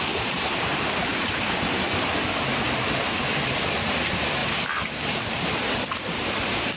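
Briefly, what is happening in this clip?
Steady rushing of flowing water from a stream or waterfall, an even hiss.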